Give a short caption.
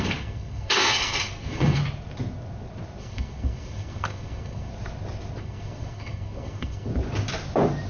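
Short knocks and clatters of things being handled behind a bar counter: bottles, glasses and cupboard doors.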